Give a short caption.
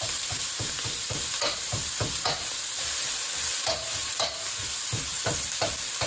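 Diced vegetables sizzling in hot oil in a wok with a steady hiss, stirred with a metal spatula.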